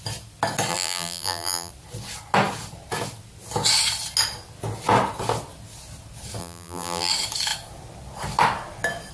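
Metal spoon stirring a gritty ground-spice masala moistened with mustard oil in a glass bowl: irregular scraping, with a few sharper clinks of spoon against glass.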